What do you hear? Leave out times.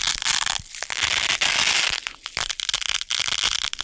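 Wide hook-and-loop (Velcro) tape being peeled apart by hand again and again: a dense, crunchy crackling rip in long pulls.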